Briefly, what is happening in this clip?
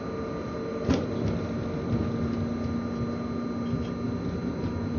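ÖBB class 1116 Taurus electric locomotive running, heard from inside its driver's cab: a steady rumble of wheels on rail under an electric whine whose tones slowly shift in pitch. A few sharp clicks come through.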